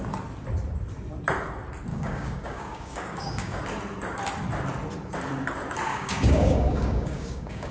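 Celluloid-type table tennis ball clicks and taps, with a few short high pings, between points in a table tennis hall; a quick run of ball strikes comes near the end as a rally starts. A dull low thud sounds about two-thirds of the way through.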